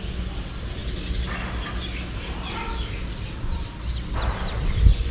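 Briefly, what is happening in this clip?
Birds chirping and calling here and there, over a steady low rumble.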